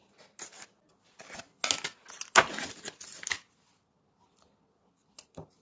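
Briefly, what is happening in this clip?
Foil lid peeled off a plastic tub of cream cheese.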